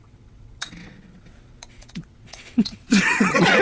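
Small clicks and a couple of short hisses from hands working at the cap of a glass soda bottle. Loud laughter and voices break in near the end.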